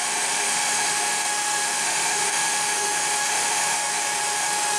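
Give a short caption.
EMCO CNC lathe running with its spindle turning the chuck.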